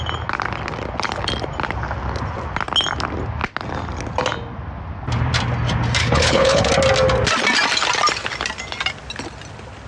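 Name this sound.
glass bottle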